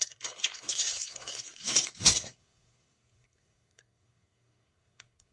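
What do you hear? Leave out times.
Close rustling and crunching handling noise in a run of bursts.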